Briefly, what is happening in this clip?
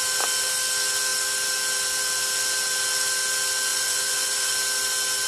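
A 900 kV 3536 brushless outrunner motor spins an 8x6 three-blade propeller at a steady part throttle, making a continuous whine with several steady tones over a rush of air.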